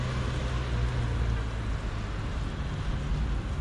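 Wind rushing over the microphone of a moving bike, mixed with street traffic. A low engine hum from a nearby vehicle fades out about halfway through.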